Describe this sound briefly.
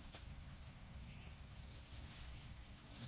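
Steady high-pitched drone of a forest insect chorus.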